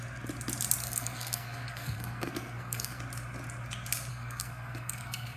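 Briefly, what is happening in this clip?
Warheads sour-candy wrappers being unwrapped by hand, crinkling and crackling in quick, irregular clicks, over a steady low hum.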